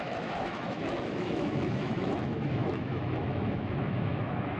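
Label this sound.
jet aircraft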